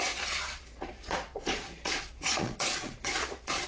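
Metal spoon clinking and scraping against a ceramic mixing bowl while stirring a wet rice, kidney bean and tomato mixture, with irregular strokes a few times a second.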